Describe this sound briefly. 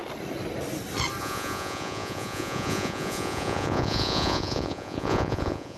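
A diesel-locomotive-hauled passenger train approaches and passes at speed. Its rumble builds to a peak.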